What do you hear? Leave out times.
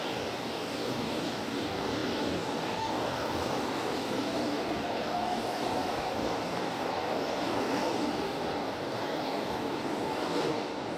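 São Paulo Metro trains in an underground station.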